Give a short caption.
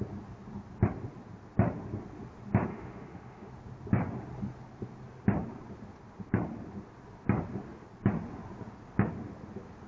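Aerial fireworks going off in a long run of sharp bangs, each with a short trailing rumble.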